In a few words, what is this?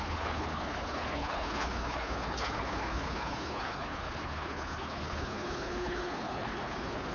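traffic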